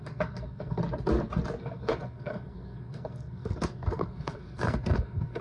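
Rubber balloon being blown up and handled at its neck: a string of short irregular squeaks, rubs and clicks of latex and fingers, the loudest about a second in and a few longer squeaks near the end.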